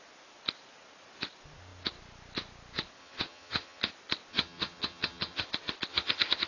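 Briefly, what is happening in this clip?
Male ruffed grouse drumming.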